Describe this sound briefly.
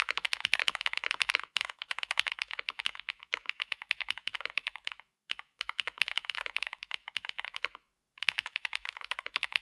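Fast continuous typing on lubed and filmed Tecsee Blue Balloon mechanical switches in a Mr. Suit 80 keyboard with a PC plate, full foam and GMK keycaps: a dense stream of keystroke clacks. The stream breaks off briefly a few times.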